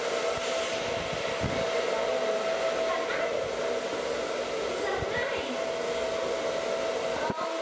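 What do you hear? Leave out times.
Handheld hair dryer switching on and running steadily, a constant tone over the rush of air, as it blows through a German Shepherd puppy's coat.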